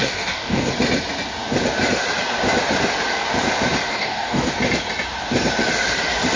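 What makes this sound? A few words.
train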